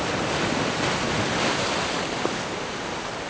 大漢據點, Nangan Township - Big Wave
On the bank, Big Wave
Zoom H6 +Rode NT4